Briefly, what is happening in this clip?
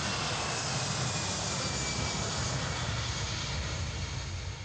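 Airbus A320-214's CFM56-5B turbofans at takeoff power as the jet rolls past on the runway.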